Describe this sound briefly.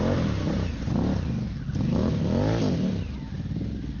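Harley-Davidson Pan America's Revolution Max 1250 V-twin revving up and down over and over as the bike pulls away through mud, the engine note rising and falling with the throttle and gear changes.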